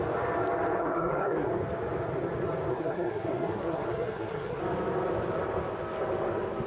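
Honda BF75 four-stroke outboard motor running at speed on a rigid inflatable boat, a steady engine drone that is loudest about a second in and then eases slightly.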